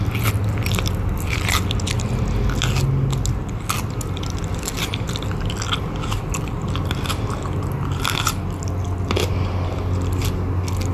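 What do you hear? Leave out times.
A person's mouth close to the microphone making chewing and biting sounds: wet clicks and smacks of lips and teeth, scattered and irregular, over a steady low hum.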